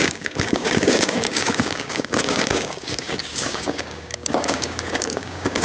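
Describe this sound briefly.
Clear plastic wrap crinkling and tearing as it is cut and pulled off a cardboard box, in an irregular run of crackles, with the box's cardboard flaps being opened.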